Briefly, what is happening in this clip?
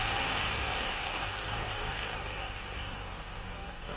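Triumph Thruxton 900's air-cooled parallel-twin engine through a D&D 2-into-1 aftermarket exhaust, heard from the saddle while riding. It pulls up through the revs in several rising runs, and the pitch drops between them as the throttle is rolled off, with steady wind noise throughout.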